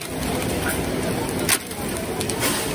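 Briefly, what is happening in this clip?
Metal kebab skewers clinking as bundles of them are lifted and turned over a charcoal grill.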